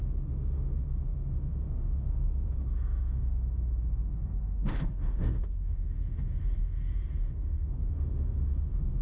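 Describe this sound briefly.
2005 Opel Meriva with its 1.4-litre, 90 hp four-cylinder petrol engine driving along: a steady low engine and road rumble. A few brief clicks or knocks sound over it.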